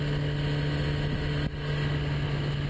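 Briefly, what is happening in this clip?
Motorcycle engine running at a steady cruise over a constant rush of wind and road noise.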